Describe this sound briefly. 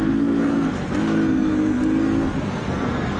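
A mini bike's small engine running under way.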